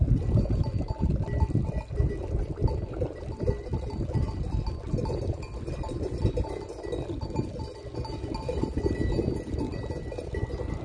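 Goat bells clinking and ringing irregularly from an approaching herd, over the steady noise of water running into a trough.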